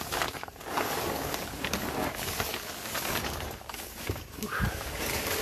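Plastic vapor barrier sheeting crinkling and rustling under a person crawling over it, with scattered crackles and scuffs.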